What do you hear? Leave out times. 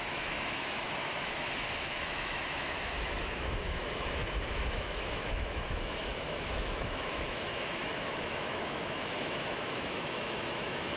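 Jet airliner engines: the low roar of an Airbus A320 at takeoff power.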